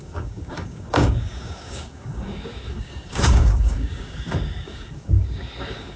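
Scattered knocks and thumps in a quiet room: two sharp ones about a second and a half and about three and a half seconds in, then a few softer ones.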